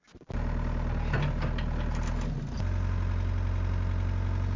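Excavator engine running steadily, cutting in suddenly about half a second in, its low note shifting near the middle.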